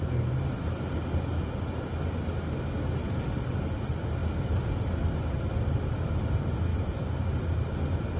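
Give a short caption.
Steady low road and engine rumble inside a car's cabin as it drives along a snow-covered highway.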